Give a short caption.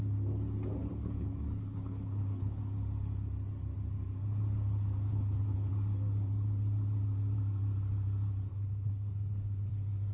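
Audi R8's mid-mounted engine running at low revs as the car rolls slowly past close by.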